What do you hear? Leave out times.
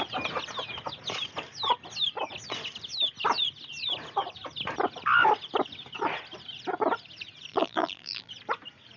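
Ayam kampung chickens: month-old chicks peeping continuously in quick, high, falling cheeps, over hens clucking and many short, sharp knocks.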